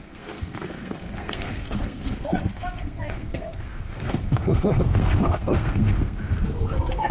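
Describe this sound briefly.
Boots and hands scrambling over loose talus rock: irregular clinks and knocks of stones shifting underfoot, over a low rumble of wind on the microphone.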